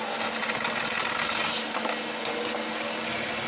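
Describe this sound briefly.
Knocks, clicks and rag rubbing from handling and wiping the metal housing of a vintage Porter-Cable belt sander, over a steady hum.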